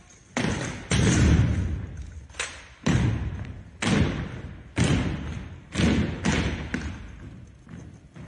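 Drill team's rifle drill in a gymnasium: a run of sharp, echoing thumps in unison, about one a second with some in quick pairs, from rifles and boots striking the wooden floor. The loudest comes about half a second in.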